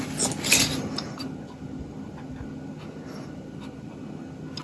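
Rubbing strokes on the black plastic body of a Kodak Instamatic 300 camera as it is polished, dying away about a second in; after that only a faint low hum.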